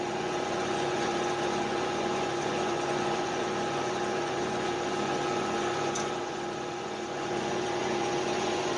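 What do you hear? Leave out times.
Tractor engine running steadily.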